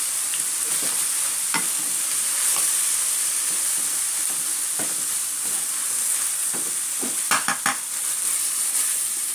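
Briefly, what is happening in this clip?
Shrimp and bitter melon sizzling in a hot wok as they are stir-fried with a wooden spatula, with a few sharp knocks and scrapes of the spatula against the pan.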